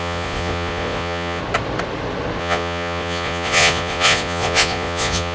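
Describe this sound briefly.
Scattered small clicks and taps of hands handling parts inside a desktop PC case.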